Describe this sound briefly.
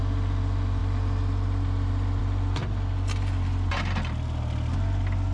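An engine idling steadily.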